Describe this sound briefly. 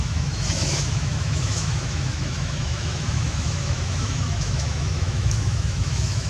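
Steady low rumble of wind buffeting the camera microphone, fluttering quickly, over an even outdoor hiss, with a few faint rustles.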